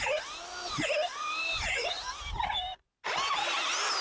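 Cordless drill with a long auger bit boring bolt holes through a wooden fence post, its motor whine dipping and rising in pitch as the bit loads up and frees. The drilling breaks off briefly about three seconds in, then resumes.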